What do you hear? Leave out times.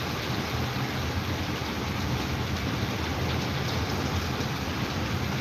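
Heavy rain pouring down onto pavement in a steady hiss.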